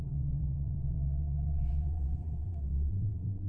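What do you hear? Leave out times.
Car driving, heard from inside the cabin: a low, steady rumble.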